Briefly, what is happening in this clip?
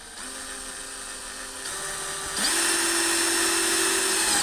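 A DeWalt cordless drill turning a step bit through the sidewall of a plastic storage tote to cut a 3/4-inch hole.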